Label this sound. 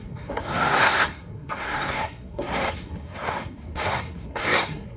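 card scraper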